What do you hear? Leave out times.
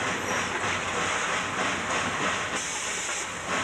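Cab sound of a K-36 narrow-gauge 2-8-2 steam locomotive working hard upgrade with a heavy train: a steady rhythm of exhaust beats over the constant hiss of steam and clatter of the engine.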